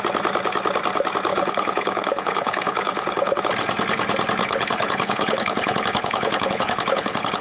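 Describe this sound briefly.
Small model flame-eater (hot-air) engine running and driving the belts, pulleys and line shafts of a miniature workshop: a fast, steady mechanical clatter.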